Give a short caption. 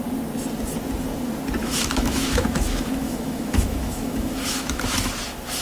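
Computer keyboard typing in a few short bursts with pauses between them, faint.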